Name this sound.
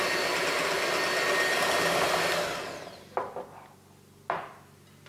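hand mixer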